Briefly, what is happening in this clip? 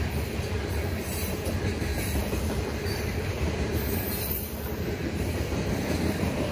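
Freight train of covered hopper cars rolling past: a steady rumble of steel wheels on rail with scattered clicks.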